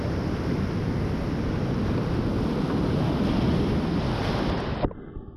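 Loud rushing whitewater of a steep creek drop heard from a kayak running it, with water and wind buffeting the camera microphone. About five seconds in there is a thump and the sound suddenly turns muffled, its hiss cut off, as the kayak plunges into the foam at the bottom and the camera goes under water.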